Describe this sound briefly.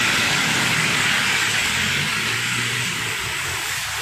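Heavy traffic passing on a wet road.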